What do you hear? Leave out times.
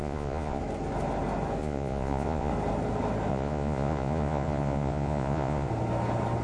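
Volvo B9TL double-decker bus under way, its six-cylinder diesel running with the engine cooling fan giving a steady whine, the 'hoover' sound, that slowly creeps up in pitch.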